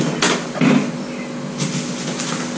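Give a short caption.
Hard-shell wheeled suitcase being handled, laid flat and opened, with a smaller suitcase lifted out from inside it: a run of knocks and clatters from the plastic shell.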